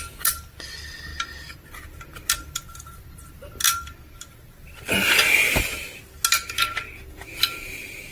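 Small sharp clicks and ticks, with one longer scraping rasp about five and a half seconds in, as hands pick at the old glue and cone remnants inside the stripped frame of a Sundown ZV5 subwoofer.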